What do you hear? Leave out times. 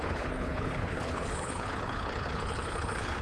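Fire engines' diesel engines.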